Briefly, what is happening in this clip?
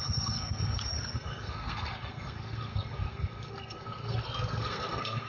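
A person chewing a mouthful of food, with soft smacking clicks and low muffled thuds.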